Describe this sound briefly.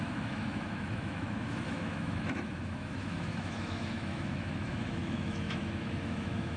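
Hitachi Zaxis 350H crawler excavator's diesel engine running steadily under load as it digs and swings soil.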